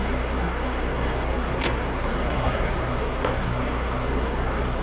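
Steady low hum with a faint hiss, broken by a few brief sharp clicks, the clearest a little under two seconds in.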